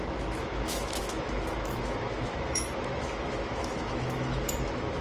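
Steady low hum and hiss of room noise, with a few light clinks of metal chopsticks against the dishes, about halfway through and again near the end.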